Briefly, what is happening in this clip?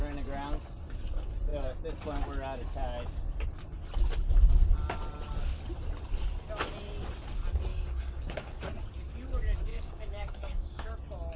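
Indistinct talk between the two boats' crews over a steady low rumble, with a few sharp knocks scattered through.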